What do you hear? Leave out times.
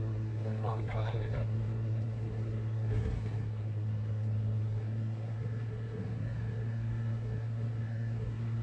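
JCB Fastrac 3230 tractor's diesel engine running at a steady working speed, heard from inside the cab as it drives a rotary tiller through the soil: an even low drone with a faint steady high whine.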